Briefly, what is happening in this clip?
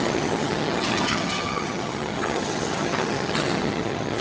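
Automatic sheet-metal air-duct production line running: galvanized steel sheets clanking and rattling on the conveyors and folding machine, with repeated metallic knocks over a steady machine noise.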